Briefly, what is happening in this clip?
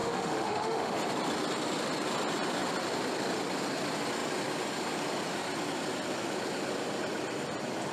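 Street traffic noise: a vehicle passes close by.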